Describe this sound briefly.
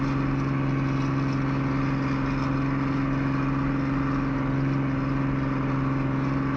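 Fiat 1180 DTH tractor's six-cylinder diesel engine running steadily under load while it pushes a front V-plow through snow, heard from inside the cab.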